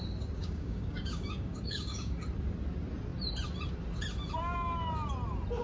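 A cat meowing once about four and a half seconds in: one drawn-out call that rises then falls. Short high squeaks or chirps come every second or two.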